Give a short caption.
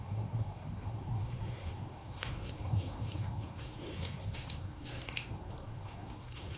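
Close-up ASMR scratching and brushing at the microphone: quiet, irregular, crisp scratchy strokes in short runs.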